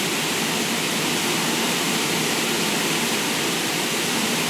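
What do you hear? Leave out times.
Steady rushing air from an indoor shooting range's ventilation system, an even noise that holds at one level throughout with no shots or clicks.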